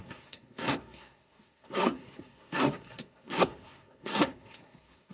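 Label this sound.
knife cutting rope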